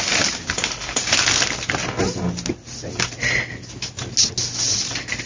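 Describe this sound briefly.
Crinkling of the plastic sour straps packet being handled, mixed with wet chewing and crackling mouth noises from an overstuffed mouthful of sour straps candy.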